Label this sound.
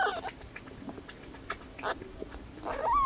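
kitten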